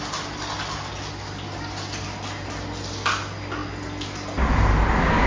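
Low steady hum with a faint water trickle from a running aquarium filter pump, and a few light clicks. About four and a half seconds in, a much louder steady rushing noise abruptly cuts in.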